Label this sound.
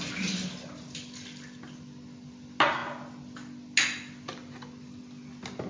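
blender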